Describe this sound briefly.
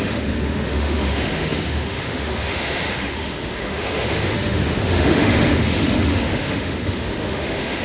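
Double-stack intermodal freight train passing close by: the steady rumble of steel wheels on rail with a rhythmic clickety-clack over the rail joints.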